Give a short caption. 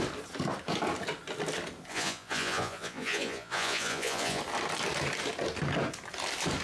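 Plastic-packaged electrical supplies, a bagged coil of cable and a dimmer switch in a plastic clamshell, being handled and set down on a glass-ceramic stovetop. The plastic crinkles and rustles, with thunks as items are put down.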